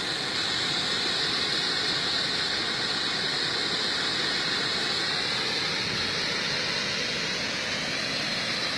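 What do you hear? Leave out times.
Muddy floodwater spilling over a concrete dam wall and crashing into the foaming pool below: a steady, loud rush of falling water from a reservoir full to overflowing after the rains.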